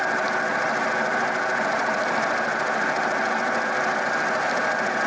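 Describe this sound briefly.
Milling machine cutting a brake caliper mount with a large end mill. The spindle drive runs with a steady drone and several steady whining tones, without a break.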